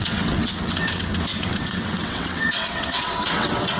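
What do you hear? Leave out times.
Double-shaft shredder's interlocking toothed rotors tearing up thin metal paint buckets and cans: a steady machine hum under continual crunching, snapping and clattering of sheet metal.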